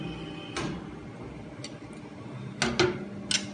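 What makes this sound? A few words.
injection moulding machine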